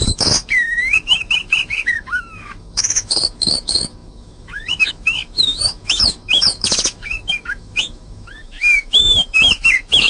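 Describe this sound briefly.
Songbirds chirping and whistling in quick, varied phrases, with brief pauses between runs, over a faint steady low hum.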